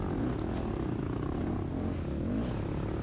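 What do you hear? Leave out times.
Husqvarna FX 350 four-stroke dirt bike engine under race load, its pitch rising and falling as the throttle is worked.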